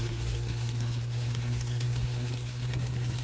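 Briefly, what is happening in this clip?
Inside a Pontiac Firebird cruising at highway speed in heavy rain.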